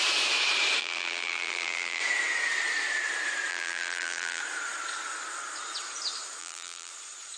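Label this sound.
music outro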